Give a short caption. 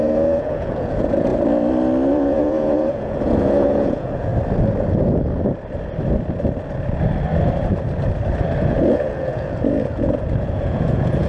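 Enduro motorcycle engine running under way off-road, its pitch rising and falling with the throttle.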